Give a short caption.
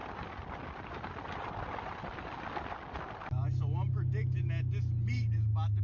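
Car engine pulling with the window open.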